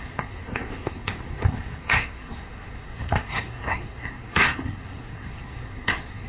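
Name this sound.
kitchen handling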